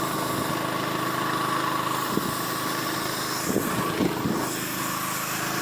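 Small engine of a Honda motor pump running steadily at a constant speed while it feeds a spray lance, with the hiss of the spray over it. A brief rustle of cloth around three and a half seconds in.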